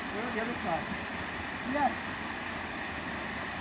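Small waterfall pouring into a rock pool: a steady rush of water, with a few brief faint voice sounds about a second in and again near the middle.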